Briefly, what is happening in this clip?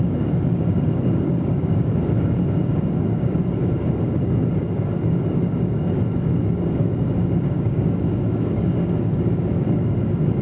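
Boeing 777-200 cabin noise heard beside the wing engine on approach: a loud, steady, deep roar of jet engines and rushing air.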